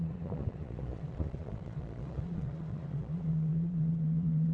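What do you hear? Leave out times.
A car engine running, heard from inside the cabin, its low note creeping up as the car gains speed and dropping back a few times, with road and wind noise.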